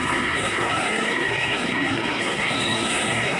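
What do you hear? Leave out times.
Industrial Dixie meat slicer running with its outfeed conveyor belt moving: a steady, loud mechanical noise with a faint high whine over it.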